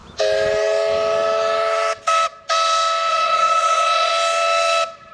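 Steam locomotive whistle on W934, a WAGR W class engine, sounding a long blast, a short toot, then another long blast, each holding several notes at once. A faint low rumble of the approaching train sits under the first blast.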